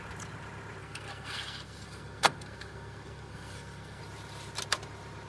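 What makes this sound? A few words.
stove pipe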